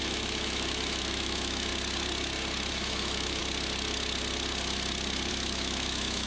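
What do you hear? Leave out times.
Small gas engine of a Woodland Mills HM126 portable bandsaw mill running steadily as its band blade cuts through a pine log. The blade is dull.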